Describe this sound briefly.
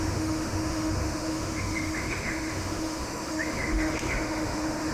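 Steady low hum from a bass boat's electric trolling motor under outdoor background noise, with faint scattered chirps and three sharp clicks.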